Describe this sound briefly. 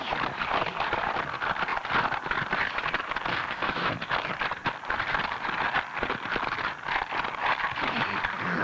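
A man's wordless vocal noises, cackling and growling, ending with a short gliding cry.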